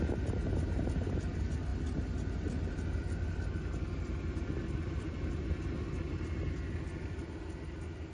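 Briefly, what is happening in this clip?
Dodge Ram 2500 van's Magnum V8 idling steadily, heard close up at the open engine bay.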